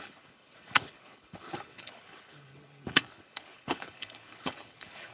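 Footsteps on a stony mountain trail: sharp crunching footfalls, about one a second, six or so in all.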